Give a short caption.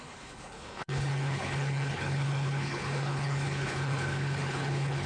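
Glass-bottom boat's engine running steadily at speed, a deep drone heard from inside the cabin over the rush of water past the hull.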